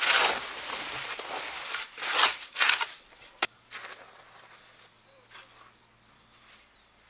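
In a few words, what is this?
shovel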